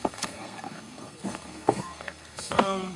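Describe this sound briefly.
Lake water splashing and sloshing around people wading waist-deep.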